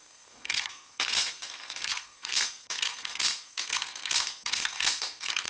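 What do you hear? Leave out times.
The bolt of a Remington 550-1 semi-automatic .22 rifle being worked by hand: a series of sharp metallic clacks, more than a dozen, often two or three close together, as dummy rounds are fed from the magazine, chambered and ejected in a function check.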